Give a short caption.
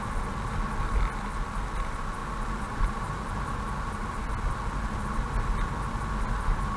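Car driving steadily at about 55 km/h, with continuous road and engine noise heard from inside the cabin.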